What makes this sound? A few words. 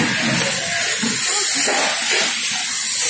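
hiss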